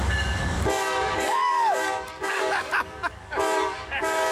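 Amtrak diesel passenger locomotive rumbling in, then sounding its multi-chime air horn: a chord of several steady tones in a few blasts, the last one long.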